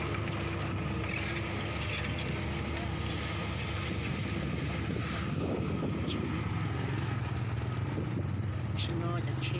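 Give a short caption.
Komatsu PC200 hydraulic excavator's diesel engine running at a steady pitch.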